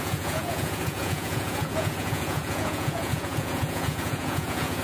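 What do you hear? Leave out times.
Sawmill machinery running steadily: a loud, even mechanical drone with a fast low throb from the mill's power unit and saw.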